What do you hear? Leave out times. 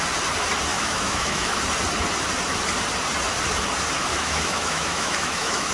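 Heavy rain mixed with small hail falling on clay roof tiles and paving: a steady, dense hiss.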